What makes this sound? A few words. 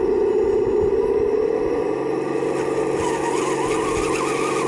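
RC sound module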